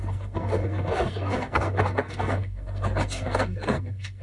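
Toy packaging rustling, crinkling and scraping as an action figure is pulled out of its cardboard box, in a quick, irregular run of rubs and crackles over a low steady hum.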